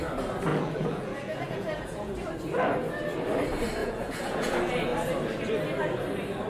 U Huberta, Český Těšín, Czech Republic - (-156) Busy restaurant u Huberta
Stereo recording of a busy restaurant: on the Czech side of Cieszyn, but full of polish people due to the film festival "Cinema on the Border".
Recorded with Zoom H2n